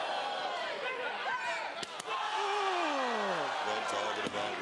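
Sharp cracks of a kendo stick striking a wrestler: one at the start and two in quick succession about two seconds in, over steady arena crowd noise. A long voice falling in pitch follows the second pair of hits.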